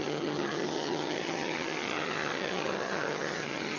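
Small race motorcycle engines running hard on a dirt track, a continuous buzzing drone whose pitch wavers as the throttle changes.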